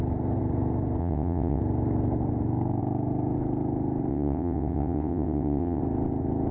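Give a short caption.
Motorcycle engine running steadily at road speed, heard from the rider's helmet camera with wind rush.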